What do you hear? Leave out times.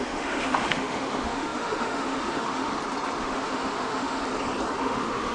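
Steady rush of flowing stream water, with water pouring out of culvert pipes into the stream.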